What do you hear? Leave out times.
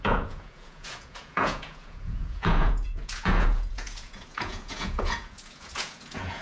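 Hammer blows knocking a wooden batten out of a stone wall: a run of sharp wooden knocks at an uneven pace.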